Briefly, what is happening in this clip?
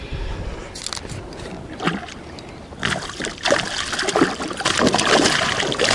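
A hooked small pike thrashing and splashing at the water's surface as it is reeled in on a spoon lure.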